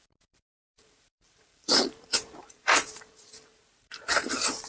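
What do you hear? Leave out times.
Close-miked wet eating sounds of a person eating sauce-covered seafood.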